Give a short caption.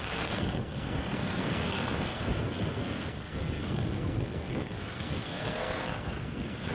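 Engines of several demolition derby cars running loudly together in a dense, steady din.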